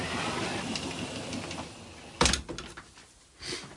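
A wooden wardrobe door being worked by hand: a rubbing noise for about two seconds, then a sharp knock about two and a half seconds in, and a lighter knock near the end.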